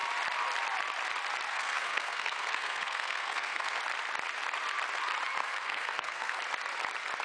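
Large crowd applauding steadily, with a few voices cheering in the first second.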